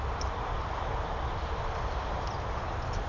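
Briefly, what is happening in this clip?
Steady wind buffeting the microphone, a deep rumble, over the even hum of traffic on a nearby highway.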